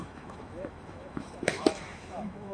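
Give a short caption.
Tennis balls struck by racquets during a doubles rally.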